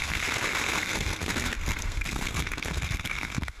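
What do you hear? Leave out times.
Water rushing and spraying hard over the camera on a water slide.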